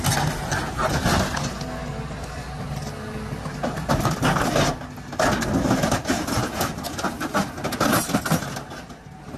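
Hydraulic excavator's bucket crushing an old pickup truck's cab: repeated crunches and bangs of buckling sheet metal in several bouts, over the excavator's engine running steadily.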